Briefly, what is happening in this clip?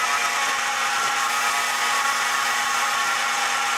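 Chinese mini lathe running at a steady speed with an even whir, spinning an aluminum rod that is being sanded and polished against abrasive paper and a cloth.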